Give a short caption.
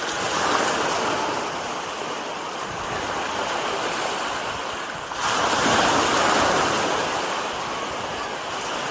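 Small North Sea waves breaking and washing up on a sandy beach.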